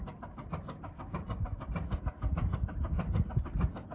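Boat engine running with a fast, even knocking beat.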